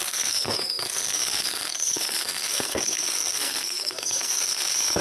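New Year's Eve fireworks: a quick run of overlapping falling whistles from whistling fireworks over steady crackling, with three sharp bangs about two seconds apart.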